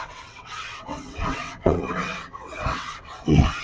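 A brick scrubbed back and forth over coarse salt on a hot new iron dosa tawa: a gritty rasping scrape that swells with each stroke, with a few heavier low thuds among the strokes. The salt is burned on with the gas left on, to scour and season the new griddle.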